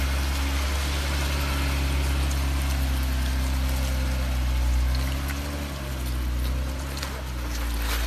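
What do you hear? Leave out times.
Jeep Wrangler JL's engine running at low revs as it crawls over rock, its pitch rising and falling gently with the throttle.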